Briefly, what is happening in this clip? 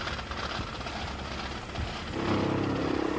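Metal lathe running, a steady mechanical clatter and hum.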